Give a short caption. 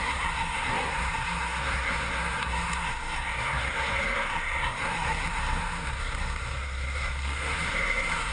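Sport bike engine running at speed on a racetrack, its pitch rising and falling several times with throttle and gear changes, under heavy wind rumble on the bike-mounted camera's microphone.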